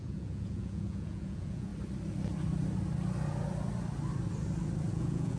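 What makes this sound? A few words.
vehicle engine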